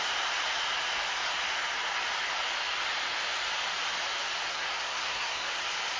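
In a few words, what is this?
steam locomotive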